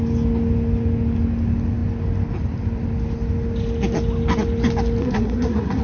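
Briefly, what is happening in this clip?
Muscovy ducks and white ibises feeding close by.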